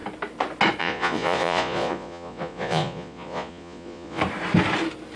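Irregular knocks, clunks and short scrapes as a Vitamix blender's motor base is moved on the countertop and its power cord handled.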